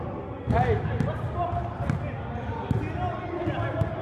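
A basketball bouncing on a hard court: a handful of sharp, irregularly spaced bounces, the loudest one just under a second in, among players' voices.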